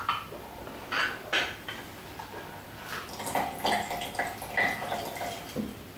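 Hand-held lime squeezer pressing a lime half over a glass: faint squishing and dripping of juice, with a few soft clicks of the squeezer.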